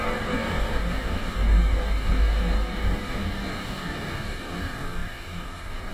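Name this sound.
motorcycle engine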